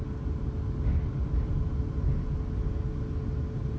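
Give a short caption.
Cabin sound of a Class 450 Desiro electric multiple unit on the move.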